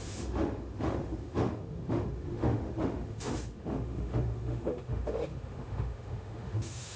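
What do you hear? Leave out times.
Jones & Laughlin narrow-gauge steam switcher No. 58 working.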